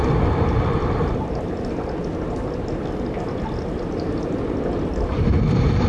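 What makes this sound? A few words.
breathing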